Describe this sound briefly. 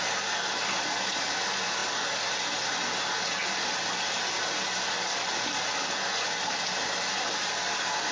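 Bathroom sink tap running steadily with cold water, with a few faint splashes as a freshly shaved face is rinsed.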